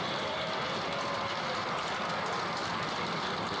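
Many members of parliament applauding, a dense steady clatter of hands, with faint voices underneath.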